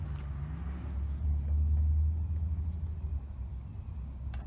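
Low rumble of a motor vehicle's engine, at its loudest about one and a half seconds in, with a few light clicks near the start and near the end.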